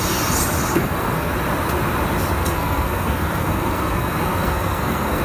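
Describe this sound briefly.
Steady in-flight rush of airflow and jet engine noise inside an aerial refueling tanker's boom operator station, with a thin steady high whine.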